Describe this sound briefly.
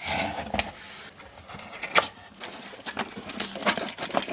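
Unboxing handling noise.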